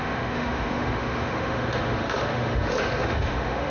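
Steady hum of the hotel room's air-conditioning unit, which is really loud, with a few light clicks and knocks about two to three and a half seconds in.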